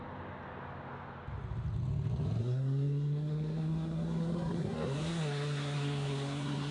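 A car engine running at first, then a much louder drag car engine revved hard and held at high revs while the car does a burnout on the start line. The pitch rises and dips once about four and a half seconds in, and the sound stops abruptly near the end.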